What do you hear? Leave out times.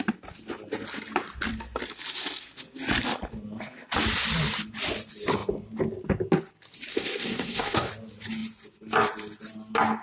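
Plastic packaging crinkling and rustling, with a cardboard box being handled, in irregular bursts as an electric grill is taken out of its box and unwrapped.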